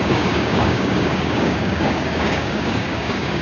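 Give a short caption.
Freight train cars (gondolas, boxcars and covered hoppers) rolling past: a steady rumble of steel wheels on rail, with the clickety-clack of wheels over rail joints.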